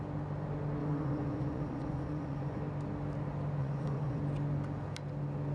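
Steady low mechanical hum with two held low tones, and one sharp click about four and a half seconds in.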